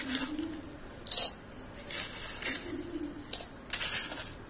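Crushed Oreo biscuit being tipped and scraped from a steel bowl into drinking glasses: a series of short scrapes and clinks of metal against glass, about half a dozen, the loudest about a second in.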